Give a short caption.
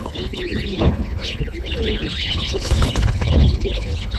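A crowd of caged rose-ringed parakeets calling, with many short chirps and squawks overlapping throughout.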